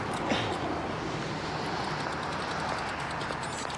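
Steady outdoor road noise, traffic and wind hiss, picked up by a GoPro microphone lying on the asphalt after a drop. There is a small knock about half a second in and a sharp click near the end.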